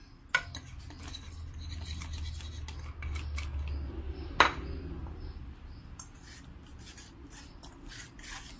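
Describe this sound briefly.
Wire whisk stirring dry flour in a stainless steel mixing bowl: rapid scratching and clinking of the wires against the metal.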